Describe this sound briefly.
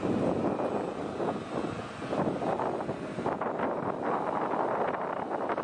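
Yale Veracitor 60VX propane forklift engine running and repeatedly revving in swells while the hydraulic mast is raised to full height, settling to a steadier hum between revs.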